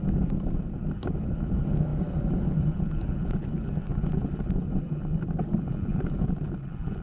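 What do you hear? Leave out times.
Mountain bike rolling fast over a dirt and gravel trail: a steady, loud rumble of tyres and rattling bike, with wind buffeting the microphone.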